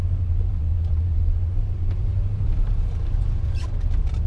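Steady low rumble inside the cab of a Chevy 3500 pickup under way: its newly built Gen VI 454 big-block V8 running along with road noise.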